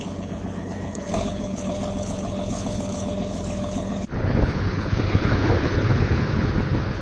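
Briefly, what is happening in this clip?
Fish tug engine running on open water, mixed with wind and water noise.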